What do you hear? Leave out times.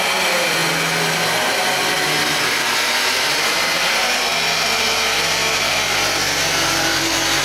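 Intermac Master Stone 4000 CNC stone-working machine running, its spindle tool grinding into a stone slab under a stream of coolant water.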